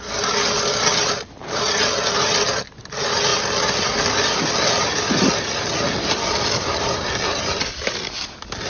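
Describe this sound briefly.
Hand-cranked ice auger boring through ice: a continuous rasping scrape of the cutting blades, broken by several short pauses between turns.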